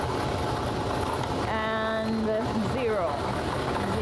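Lottery ball-drawing machines running with a steady whirring rumble as the balls are mixed for the next draw. A voice is heard briefly about two seconds in, a held tone that then slides in pitch.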